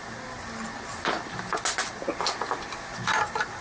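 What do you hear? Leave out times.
Pliers and a small circuit board handled on a wooden desk: scattered light clicks and metallic clatter.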